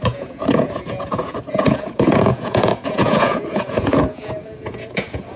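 Irregular hollow knocks and clacks of a cardboard box being handled and shaken, with a few sharper raps, the loudest a little after one and a half seconds in and about four and a half seconds in.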